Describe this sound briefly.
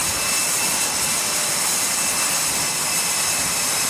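Jet aircraft engines running on a carrier flight deck: a high turbine whine over a constant rushing noise.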